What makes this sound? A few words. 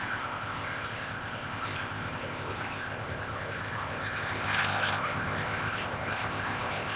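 diesel locomotive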